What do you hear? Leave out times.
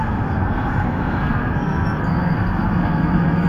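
Steady outdoor hiss on a tree-top nest camera's microphone.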